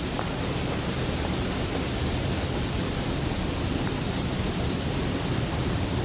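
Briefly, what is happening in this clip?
A steady, even rushing noise, like a wind or water hiss, with a faint tick or two.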